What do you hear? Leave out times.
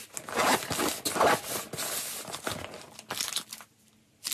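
A soft cooler bag being unzipped, and food in plastic zip-top bags rustling and crinkling as it is lifted out and set down.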